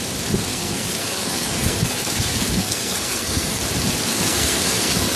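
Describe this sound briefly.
Horse moving over riding-arena footing.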